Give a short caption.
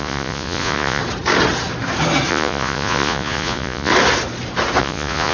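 Bare feet stepping and landing on foam mats and karate uniforms swishing as two people kick and shuffle through a drill: about six short sharp bursts spread unevenly, over a faint steady low hum.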